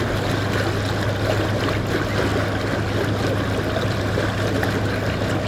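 Narrowboat's engine running steadily at cruising speed, a low even drone, with the rush and trickle of river water along the hull.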